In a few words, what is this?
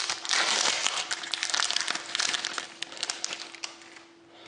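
foil wrapper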